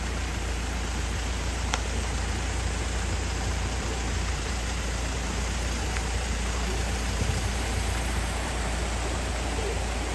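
Steady hiss of rain falling, with a low, steady rumble underneath and a single click about two seconds in.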